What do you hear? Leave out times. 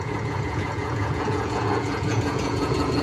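Homemade motor-driven wire stripper, built from a modified metal roller, running steadily: a low motor hum under mechanical noise.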